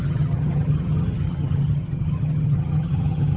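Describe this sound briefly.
Side-by-side UTV engine running under load on a trail ride, its pitch rising and falling with the throttle.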